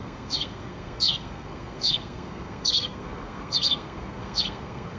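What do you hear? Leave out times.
House sparrow chirping steadily.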